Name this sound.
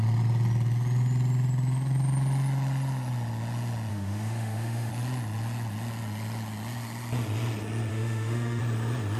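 diesel truck engine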